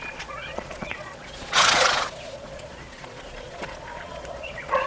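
A horse, with one loud breathy burst lasting about half a second, about two seconds in, and faint scattered clicks around it.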